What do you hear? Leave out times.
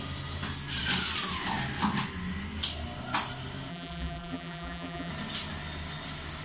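Electric blender motor running steadily while blending pineapple, celery and the other ingredients. Its pitch sags now and then, and there are several sharp knocks along the way.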